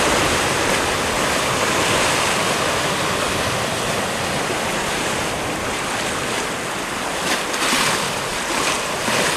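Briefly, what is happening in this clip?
Steady rushing noise of wind and waves.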